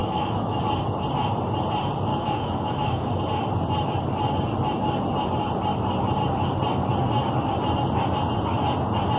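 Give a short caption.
A dense, continuous chorus of frogs calling at night, many voices overlapping into a steady din, with a fast pulsing trill and a steady high-pitched whine on top.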